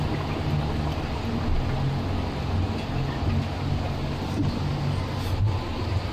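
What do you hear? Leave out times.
Tom yam sauce simmering in an aluminium wok on the stove.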